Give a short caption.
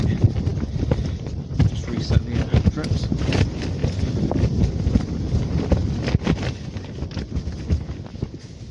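Strong wind buffeting the microphone.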